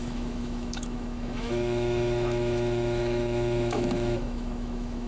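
Mobile phone vibrating with a steady buzz for about two and a half seconds: an incoming call. A faint low hum lies underneath.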